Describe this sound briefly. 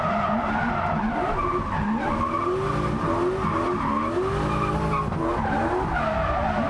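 Turbocharged Lexus 1UZ-FE V8 in a Nissan 200SX drift car heard from inside the cabin, held at high revs with the throttle worked so the pitch rises and falls again and again, with tyres squealing.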